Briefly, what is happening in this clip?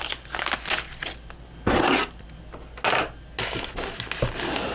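Small cardboard boxes and packaging handled by hand: repeated bursts of crinkling, tearing-like rustle mixed with sharp clicks and taps as items are picked up and set down.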